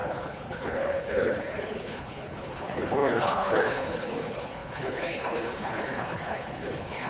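Indistinct talking in a large tiled lobby, with footsteps and a dog's claws clicking on the tile floor as a dog walks on a leash.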